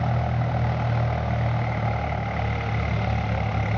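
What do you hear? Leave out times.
Swaraj 735 tractor's three-cylinder diesel engine running steadily under load while pulling a tine cultivator through soil.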